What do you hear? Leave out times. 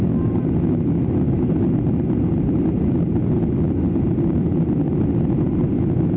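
Steady, loud low rumble of a Boeing 737-800's CFM56-7B turbofan engines and airflow, heard inside the passenger cabin as the airliner climbs after takeoff.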